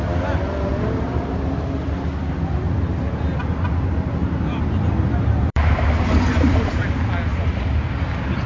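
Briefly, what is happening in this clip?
Many stopped cars idling with a steady low rumble, with the voices of a crowd gathered among them.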